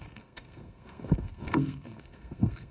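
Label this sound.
axe chopping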